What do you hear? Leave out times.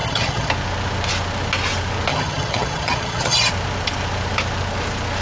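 Eggs and chorizo sizzling in a skillet while a utensil scrapes and taps against the pan in scattered clicks, over the steady low hum of the semi truck's engine.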